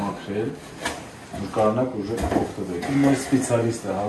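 A man speaking, with a few short clicks and knocks from something being handled on the table.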